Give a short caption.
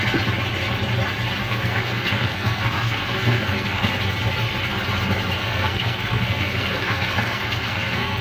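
Aquarium filter pump running with a steady low hum, with the hiss of water moving through the tank.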